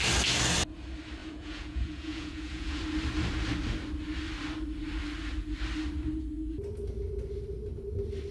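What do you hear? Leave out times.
Shower running.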